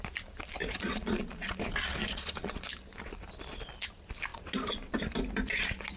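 Close-miked eating: a fork scraping and clicking on a plate, instant noodles being slurped, and wet chewing in a rapid run of small clicks and smacks. The sound cuts off abruptly near the end.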